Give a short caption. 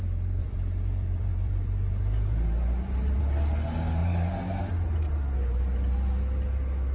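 Tofaş Şahin with an SS Magnum aftermarket exhaust, heard from inside the cabin while driving: a loud, deep exhaust drone.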